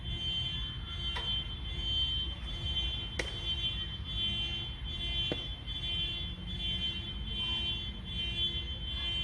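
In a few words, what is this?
buzzing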